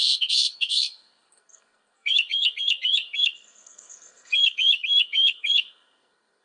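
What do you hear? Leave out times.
Northern mockingbird singing.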